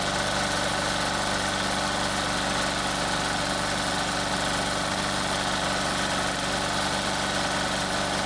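Craftsman push lawn mower's small single-cylinder engine running steadily at an even speed.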